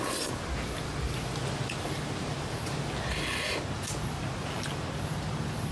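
Eating and handling grilled shrimp: two short crackling bursts, about half a second and three seconds in, as a shrimp is bitten and its shell peeled, and a few sharp clicks of a spoon against the plate.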